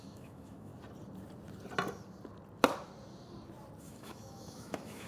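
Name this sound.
kitchen utensils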